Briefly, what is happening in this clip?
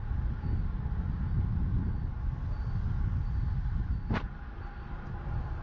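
Wind buffeting a bike-mounted action camera's microphone while riding at about 40 km/h, a steady low rumble mixed with road traffic noise.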